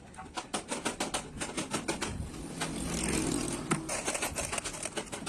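Rapid metallic clicking and clattering from the gears of an opened Ashok Leyland truck gearbox being worked by hand, several clicks a second, with a denser run of clatter about two and a half seconds in.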